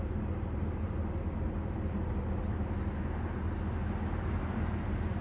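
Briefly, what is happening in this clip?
A large engine idling.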